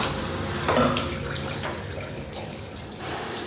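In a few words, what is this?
shower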